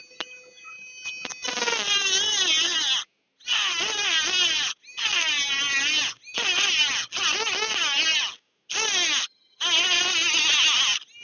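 A small handheld rotary tool with a thin cutting disc cuts through green PVC pipe. It gives a loud, high buzzing whine whose pitch wavers as the disc bites, in several bursts with short breaks. The motor whines faintly while running free before and after the cuts.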